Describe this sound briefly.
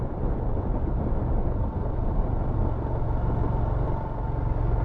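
Royal Enfield Himalayan motorcycle riding along at steady speed: wind rushing over the helmet-mounted action camera's microphone over the low steady drone of the single-cylinder engine.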